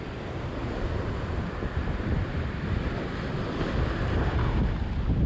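Heavy surf breaking and washing over coastal rocks in a steady rush, with strong wind buffeting the microphone.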